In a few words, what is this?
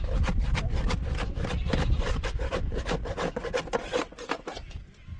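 wood rubbing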